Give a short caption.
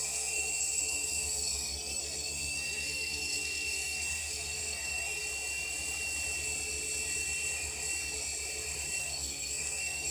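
Small coaxial toy RC helicopter's electric motors and twin rotors running steadily, a high-pitched whine with a slight wavering in pitch.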